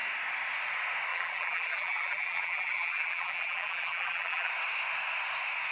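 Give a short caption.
Jet airliner engines running loud and steady close by: a broad rush with a high whine on top.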